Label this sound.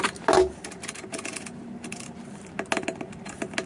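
workbench tools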